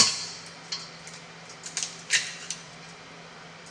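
Sharp knocks and clicks on a stainless steel stand-mixer bowl as eggs are cracked into it: a quick pair right at the start, a few lighter taps, then one louder knock a little over two seconds in.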